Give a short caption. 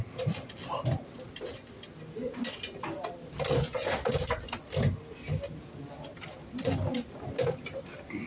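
Irregular clicks, taps and knocks of hands and a tool working parts into a circuit breaker panel while its cover is fitted.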